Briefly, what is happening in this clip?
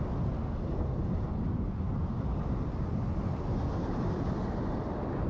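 Wind rumbling on the microphone over waves washing against a rock jetty.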